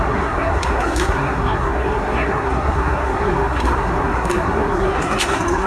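Steady outdoor background: a low rumble with a faint steady hum, a few sharp clicks and brief bird chirps.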